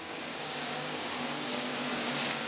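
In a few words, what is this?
race car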